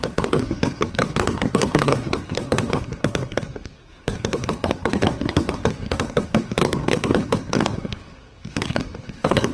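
Consumer fireworks display firing in quick succession: a dense string of sharp launch thumps and bursting reports, several a second. It pauses briefly about four seconds in, starts again suddenly, thins out near the end and then picks up again.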